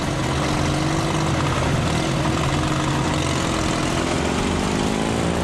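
Several riding lawn tractor engines running together, a loud steady drone whose pitch wavers slightly as the throttles move.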